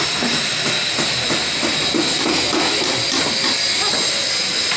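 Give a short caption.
Construction-site ambience on a rebar and formwork deck: a steady high hiss, with light knocks and clinks now and then from work on the steel rebar cages.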